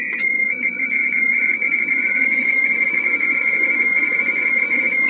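RTTY radioteletype data signal from a Yaesu transceiver's speaker: a high-pitched, rapidly keyed two-tone warble. It breaks off briefly with a sharp click about half a second in, and another click comes near the end.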